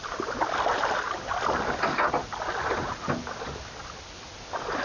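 Soft, irregular splashing and rustling of water at the edge of a flooded stand of trees, with a louder splash about two seconds in.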